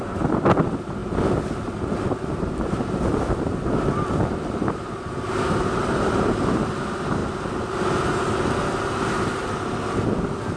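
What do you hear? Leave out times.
Small motorboat's engine running steadily under way, with wind buffeting the microphone and water rushing past.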